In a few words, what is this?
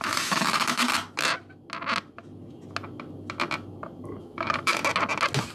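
scratching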